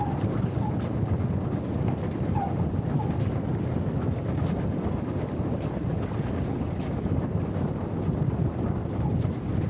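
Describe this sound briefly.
Steady low rushing noise of a small boat moving along a lake, with short, high chirps now and then, like birds calling.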